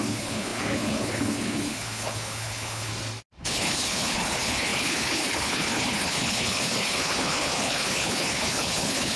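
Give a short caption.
Pressure washer spraying water onto a car wheel.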